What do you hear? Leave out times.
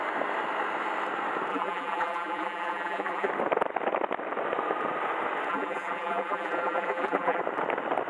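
Riding noise from a Yamaha Gear four-stroke scooter under way: a steady rush of wind and road noise with many small crackles, no engine tone standing out.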